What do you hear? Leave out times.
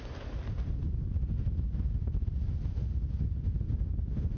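Wind buffeting the microphone on deck at sea.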